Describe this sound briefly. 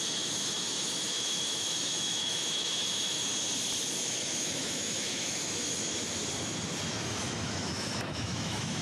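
Super Étendard's jet engine running up to power.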